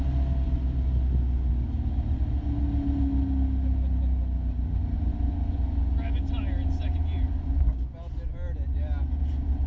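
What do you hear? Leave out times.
Ford small-block V8 in a 1979 Fairmont heard from inside the cabin, accelerating hard.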